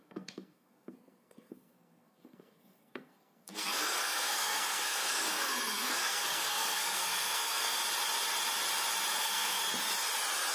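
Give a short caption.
iBell corded electric drill-driver boring through a strip of wood with an 8 mm bit.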